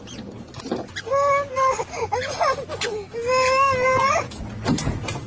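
A small child's high-pitched voice in two long, wavering cries, about a second in and again about three and a half seconds in, with scattered clicks and knocks around them.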